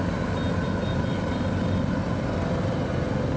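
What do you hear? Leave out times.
Kubota DC-93 combine harvester's diesel engine running steadily as the machine travels on its rubber crawler tracks.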